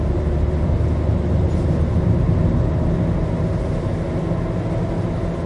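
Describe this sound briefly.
Maruti Suzuki Baleno being driven, heard from inside the cabin: a steady low rumble of road and engine noise.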